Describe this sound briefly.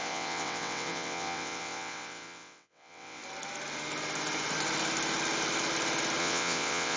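Singer 201K2 sewing machine's gear-driven potted motor running as it stitches through thick padded fabric.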